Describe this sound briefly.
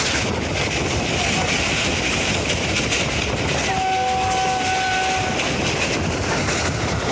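Passenger train running, heard from the open side of a coach: steady running noise of the wheels on the track mixed with wind on the microphone.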